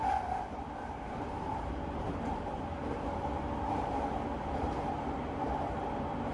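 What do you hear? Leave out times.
JR E217 series electric train running at steady speed, heard from inside motor car MoHa E217-46: steady traction motor hum over the rumble of wheels on rail, with a few rail-joint knocks.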